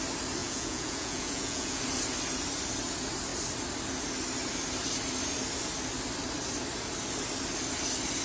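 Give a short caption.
Gravity-feed automotive paint spray gun hissing steadily as it sprays red base coat, over a steady low hum.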